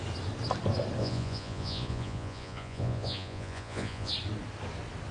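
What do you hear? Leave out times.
A small bird chirping outdoors.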